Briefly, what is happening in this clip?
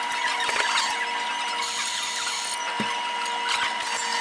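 Ice cubes scooped with a metal scoop and dropped into plastic cups, clinking over the steady hum of café machinery.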